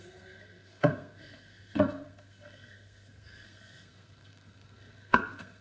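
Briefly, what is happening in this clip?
Kitchen knife chopping through jam Swiss roll onto a wooden chopping board.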